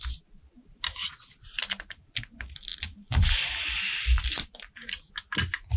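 Plastic shrink wrap on a boxed album crinkling and rustling as the album is handled and turned, with a longer crinkle about three and a half seconds in and a few soft thumps.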